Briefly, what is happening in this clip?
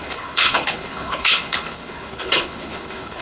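Handheld click lighter snapping repeatedly at a gas stove burner.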